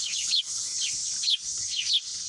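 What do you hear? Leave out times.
A steady, high insect chorus with many short, sharp, falling bird chirps over it, coming in scattered bursts throughout.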